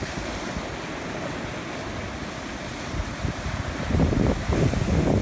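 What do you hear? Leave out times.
Sea surf washing and breaking over a rocky shore, with wind buffeting the microphone.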